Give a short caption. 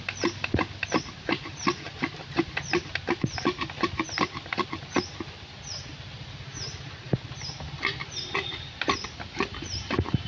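Pestle pounding jujube (boroi) fruit and young jackfruit in a hollow bamboo-tube mortar.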